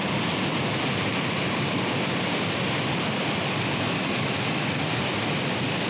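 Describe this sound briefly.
A waterfall and its stream cascading over rocks, a steady, unbroken rush of falling water.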